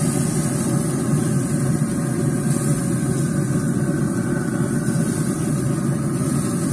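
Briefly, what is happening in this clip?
Pellet grill running with its lid open: a steady roar of fire and fan over steaks on the grate.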